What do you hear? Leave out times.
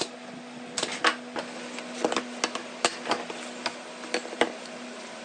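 Workshop tool sounds on pine boards: sharp knocks.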